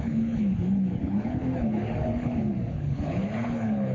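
An off-road Jeep's engine revving hard in about three surges, the pitch rising and falling, as the vehicle claws its way out of a river after being stuck, with water rushing and splashing around it.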